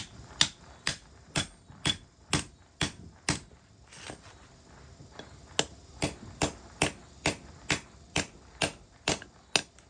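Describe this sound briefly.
Hammer striking a sterndrive drive shaft's universal joint as it is reassembled.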